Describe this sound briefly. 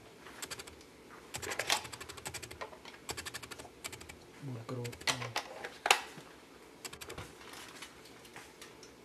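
Hard plastic clicks and clatter as the prop guards and propellers of a Syma X8W quadcopter are handled and fitted on a tabletop. The clicks come irregularly, in small clusters.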